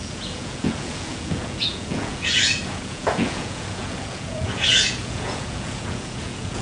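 Birds calling: short high chirps from a songbird and three louder, harsh calls about two and a half seconds apart from a raven.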